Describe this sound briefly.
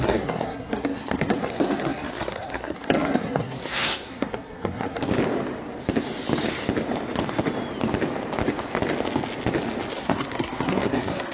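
New Year fireworks going off continuously.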